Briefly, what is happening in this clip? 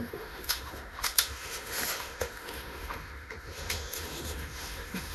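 Close-miked eating sounds: wet chewing and lip-smacking of people eating rice and curry by hand.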